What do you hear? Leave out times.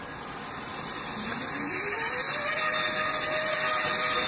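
Original small 3 V motor and gearing of a Busch H0f Gmeinder model locomotive, driven by a DH06A DCC decoder, running around the track.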